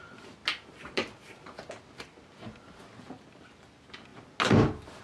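Plastic-and-metal clicks and rattles of a TAPCO collapsible buttstock being worked loose on an SKS buffer tube, with a few sharp clicks in the first two seconds and one loud thump about four and a half seconds in.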